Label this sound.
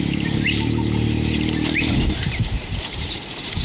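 birds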